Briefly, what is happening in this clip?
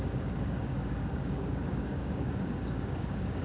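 Steady drone of a motor vehicle on the move: a low engine hum under road noise, with no change in speed.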